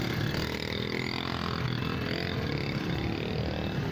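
Small motorcycle engines running at low speed as the bikes edge through a dense crowd, with the crowd's voices mixed in.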